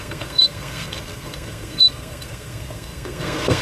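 Two short, high beeps about a second and a half apart: the Brother ScanNCut's touchscreen confirming stylus taps. Otherwise near silence.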